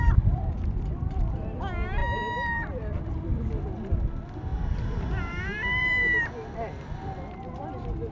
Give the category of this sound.
Soundscapes > Urban